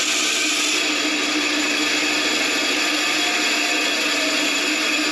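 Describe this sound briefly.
Bandsaw running, its blade cutting a plastic sheet.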